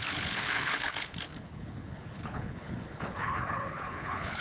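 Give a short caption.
Butt end reducer's bottom-mounted milling shaft cutting away the root flare of a log held in a crane grapple: three loud spells of chip-cutting noise.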